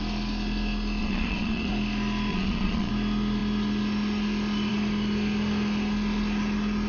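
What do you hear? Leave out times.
Richpeace large-format automatic sewing machine with a rotating sewing head running.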